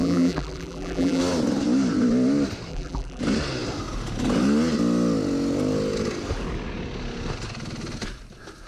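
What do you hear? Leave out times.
Yamaha YZ250 single-cylinder two-stroke dirt bike engine being ridden hard, its pitch rising and falling over and over as the throttle is opened and closed through the trail's turns and shifts.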